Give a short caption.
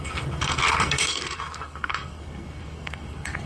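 Dry kibble clicking and rattling against the plastic tiers of a cat food-puzzle tower as cats paw and nose pieces out, in scattered clusters of small sharp clinks over a faint low hum.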